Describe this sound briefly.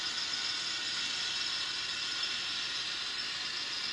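Steady whirring hiss of small electric model-railway motors running.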